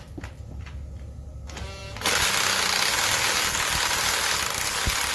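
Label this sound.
impact driver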